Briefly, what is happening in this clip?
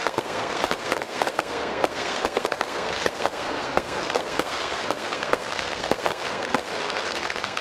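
Fireworks display.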